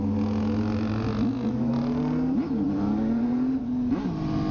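Motorcycle engine running steadily while riding in a group of motorcycles, its pitch slowly rising, with wind noise. Three quick rev blips go up and back down.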